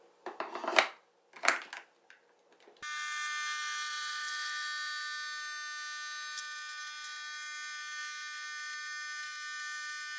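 A few knocks and clicks as the capsule holder is slid into a Nescafé Dolce Gusto capsule coffee machine. Then, about three seconds in, the machine's pump starts a steady, high-pitched buzzing whine while it brews an Americano into a glass of ice.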